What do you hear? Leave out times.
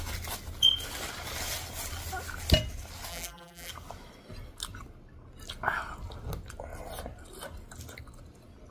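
People chewing and slurping chow mein noodles close to the microphone, with occasional sharp clicks of forks on plates.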